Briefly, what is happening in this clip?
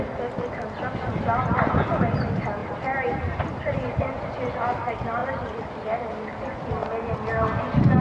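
A horse cantering in a sand arena, its hoofbeats on the soft footing, with voices talking in the background.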